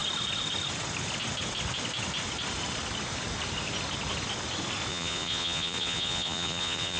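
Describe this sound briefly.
A night insect calling.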